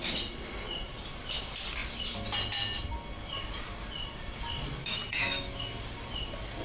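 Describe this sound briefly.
Metal spoons clinking and scraping on ceramic plates as a plate of food is set down and eaten from, in scattered short clinks.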